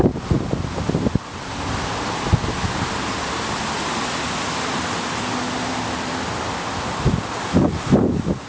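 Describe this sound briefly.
Wind blowing across the microphone: a steady rush with irregular low buffeting thumps in gusts through most of the clip.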